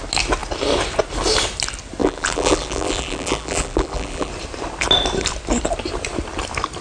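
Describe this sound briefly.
Eating sounds picked up close: chewing and crunching, with frequent sharp clicks of chopsticks against plates and bowls.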